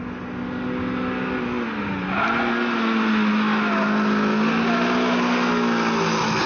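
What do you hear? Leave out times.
Peugeot 306 hatchback's engine revving hard on a race track, the pitch climbing and falling with throttle and gear changes.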